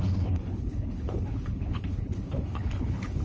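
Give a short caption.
A boat's 200 hp outboard motor running at a steady idle, a constant low hum under a wash of water and wind noise.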